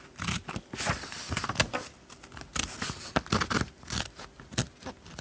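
The small spring-loaded scissors with serrated blades on a Victorinox Swiss Army knife snipping through paper folded in half, two layers thick: a run of irregular short snips and clicks.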